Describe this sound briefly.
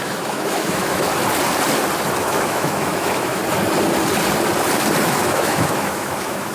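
Water washing and lapping in a harbour, as an even wash that swells now and then.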